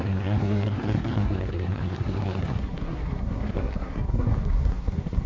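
Multirotor drone in flight: a steady hum from its motors and propellers under loud, rumbling wind noise on its onboard camera microphone.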